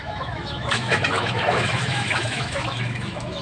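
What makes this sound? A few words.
water splashing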